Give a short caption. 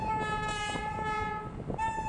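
Train horn sounding two long blasts.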